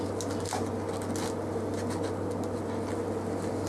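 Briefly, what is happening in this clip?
Plastic slotted spatula cutting down through toasted grilled cheese sandwiches on a ceramic plate: scattered clicks and knocks of the spatula edge against the plate, and a couple of short scrapes, over a steady low hum.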